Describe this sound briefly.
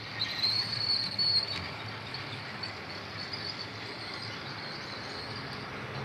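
HO-scale model of the Argo Parahyangan train running along the layout track.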